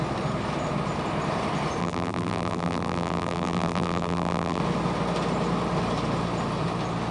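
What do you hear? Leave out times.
Cabin noise of a 2002 Blue Bird CS transit bus: its Cummins ISC diesel engine running steadily under a wash of road and interior noise, with scattered rattles and clicks and two brief high squeaks.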